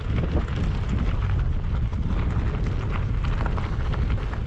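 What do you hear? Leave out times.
Heavy wind buffeting the camera microphone of a moving bicycle, a steady loud rumble. Through it comes the gritty crackle of the tyres rolling on a loose gravel road.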